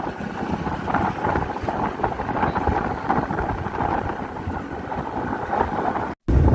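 Wind rushing over the microphone and road noise from a moving motorcycle, a steady noisy rush. It cuts out for a moment near the end and comes back with a heavier low rumble.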